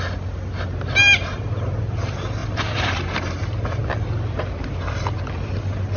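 A man eating roasted rabbit by hand, with scattered chewing, tearing and rustling noises and small clicks, over a steady low hum. A single short honking animal call sounds about half a second in and is the loudest thing.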